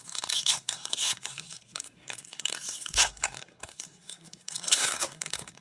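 Foil trading card pack (Panini Chronicles Draft Picks) being torn open by hand in a series of rips and crackles, then the foil wrapper crinkling as the cards are pulled out near the end.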